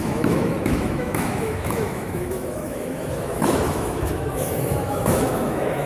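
Padded foam sparring swords hitting padded shields and helmets: a run of about seven sharp thwacks, the loudest a little past halfway, with voices in the background.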